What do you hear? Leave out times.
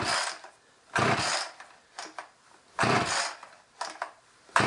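Husqvarna 50 two-stroke chainsaw being pull-started from cold.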